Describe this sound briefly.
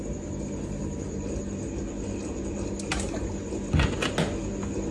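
A few knocks.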